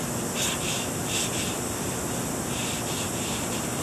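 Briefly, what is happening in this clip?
A small watercolour brush dabbing and stroking on drawing paper: a string of short, soft scratchy strokes, a dozen or so.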